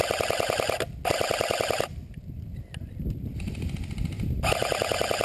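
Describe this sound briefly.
Airsoft electric gun firing on full auto: about eight short bursts of rapid clicking shots.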